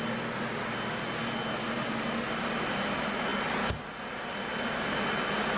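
Flood-drying blowers running: a steady, loud rush of air over a constant motor hum. About three and a half seconds in there is a single knock, and the noise dips briefly after it.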